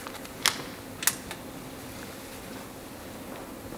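Two sharp clicks about half a second apart, with a few fainter ticks, over a low steady hum.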